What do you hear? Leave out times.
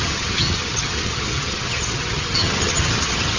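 Outdoor ambience: low wind gusts buffeting the microphone.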